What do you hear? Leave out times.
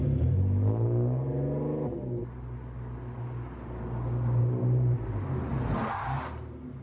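BMW E46 323ci's 2.5-litre straight-six engine driving on the road, its pitch rising and falling several times as it accelerates and slows.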